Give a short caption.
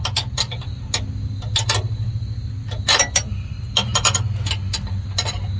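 Irregular metallic clicks and clinks of a plain, non-ratcheting hand wrench being turned and refitted on the top bolts of a Sumo Spring bracket under a motorhome chassis.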